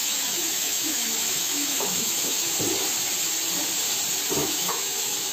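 Potatoes frying in oil in a wok on a gas stove: a steady sizzle, with a few scrapes and knocks of the spatula against the pan around the middle.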